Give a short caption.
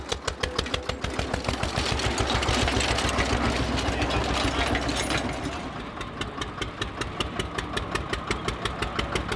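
1950 Allgaier A22's single-cylinder diesel engine chugging with a fast, even exhaust beat while it pulls a two-furrow plough.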